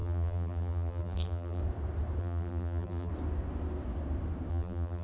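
Wind buffeting the microphone: a loud, steady low rumble, with a few short high chirps about one, two and three seconds in.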